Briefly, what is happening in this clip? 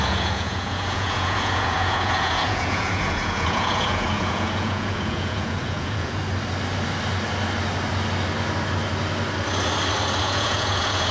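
Diesel train running.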